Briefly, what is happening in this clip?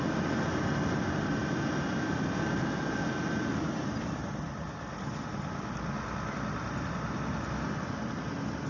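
Ten-wheeler truck's diesel engine running steadily on the move, heard from the cab, with road and wind noise.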